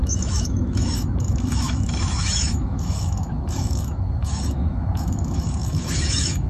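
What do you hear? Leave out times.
Fishing reel being cranked under the load of a large hooked fish, an alligator gar, its gears giving mechanical clicking and grinding in uneven spurts.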